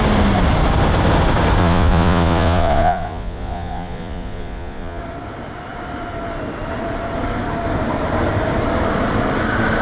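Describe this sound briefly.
Seat Leon Cupra R's turbocharged four-cylinder engine pulling hard on track, its pitch climbing, over heavy wind and road noise.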